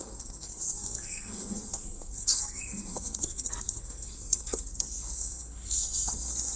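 Javan myna moving about in its wire cage, with wing flutters and two short rising-and-falling chirps. Scattered clicks and rattles come as the bottom tray is slid back into the cage, the sharpest about two-thirds of the way through.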